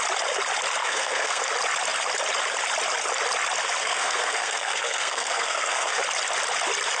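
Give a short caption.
Steady running water, like a flowing stream, as a continuous background track without change or pauses.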